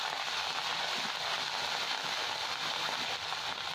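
Ginger paste and whole spices sizzling in hot oil in a kadai: a steady hiss with a few faint crackles as they are stirred with a spatula.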